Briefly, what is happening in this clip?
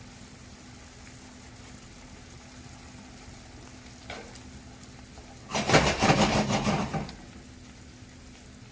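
Cookware handling on a stovetop over a faint steady hum.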